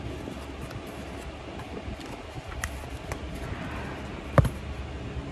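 Cardboard model being handled: a few light taps, then one sharp knock about four seconds in, over a steady low hum.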